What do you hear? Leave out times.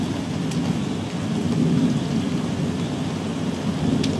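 Continuous rolling thunder, a low rumble that swells and fades in several waves without a break, over steady falling rain with a few sharp drop ticks.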